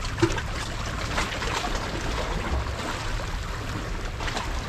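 Sea waves washing and splashing on the shore: a steady rushing with a low rumble underneath.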